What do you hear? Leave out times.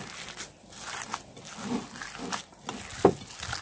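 A hand kneading and squeezing a moist minced-chicken chapli kabab mixture in a bowl, working in a handful of gram flour. It makes irregular wet squishing and rustling.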